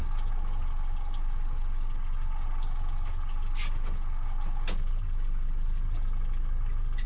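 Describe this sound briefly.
A small fishing boat's engine idles with a steady low rumble while water laps at the hull.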